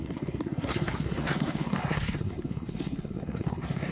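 A small engine running steadily with a fast, even pulse, under water splashing as hands grab at a fish in shallow water.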